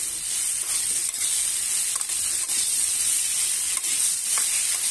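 Cauliflower florets and potato pieces sizzling in oil in a non-stick kadai, being sautéed until browned, with a metal spatula scraping and turning them a few times.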